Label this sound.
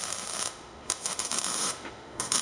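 MIG welder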